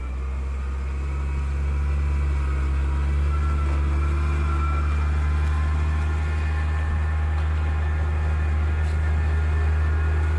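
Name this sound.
truck engine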